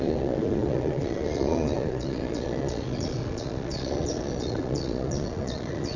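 A run of short high chirps, about three a second, starting about a second in and going on to near the end, over a steady low background rumble.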